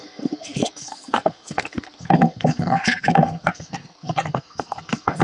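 A trading-card box being opened and its cards handled: irregular light clicks, taps and rustles of cardboard and card.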